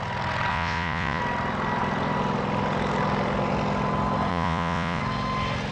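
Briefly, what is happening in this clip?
Kamov Ka-26 helicopter's twin radial piston engines and coaxial rotors running as it lifts off and flies low past.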